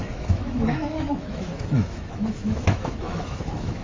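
Judo sparring on mats: a few sharp slaps or thuds, around the start and just before three seconds, over scuffling. Short low grunts from the people grappling come in between.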